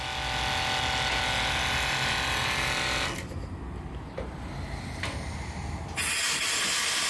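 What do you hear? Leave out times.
Shop-built mill steam engine running, its belt turning an alternator.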